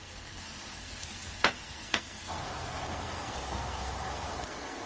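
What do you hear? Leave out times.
Small open wood fire crackling.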